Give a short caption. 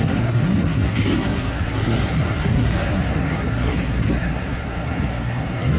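Autorack freight cars rolling slowly past on yard track, their steel wheels giving a steady rumble with scattered sharp clicks and faint wheel squeal.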